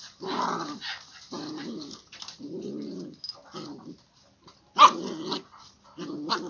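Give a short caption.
Dogs growling in rough play.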